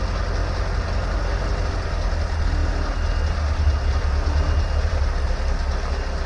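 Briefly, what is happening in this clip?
Scania R520's V8 diesel engine running as the truck drives slowly, with a deep low rumble and road noise, heard from a camera mounted on the outside of the truck.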